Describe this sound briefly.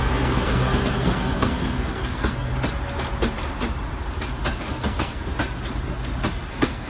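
A TEP70 diesel passenger locomotive passes.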